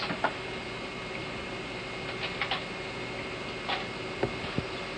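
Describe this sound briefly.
Steady hiss with a faint hum, the background noise of an old camcorder recording, broken by a few short, soft clicks and taps as toddlers handle toys and a paper card.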